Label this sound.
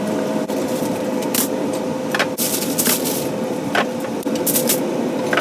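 aluminium foil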